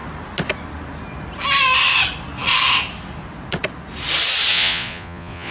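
Two quick double clicks of a computer mouse, with two harsh screeches from a sulphur-crested cockatoo between them. Near the end come swelling whooshes of hiss that rise and fall, louder than the rest.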